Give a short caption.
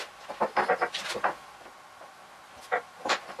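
Wood pieces and hand tools being handled and set down on a wooden workbench: irregular knocks and clicks, some in quick clusters.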